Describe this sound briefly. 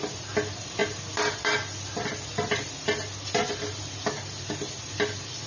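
Oil sizzling steadily under brinjal and plantain pieces frying in a metal kadai, with a long metal spatula clinking and scraping against the pan in irregular strokes as they are stirred together with freshly added spice powder.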